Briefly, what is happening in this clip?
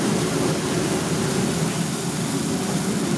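Restaurant kitchen noise: a steady hum with a few short clinks of utensils and dishes.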